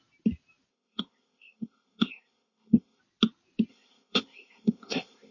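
Stylus tapping on a tablet screen during handwriting: about ten short, light clicks at uneven intervals.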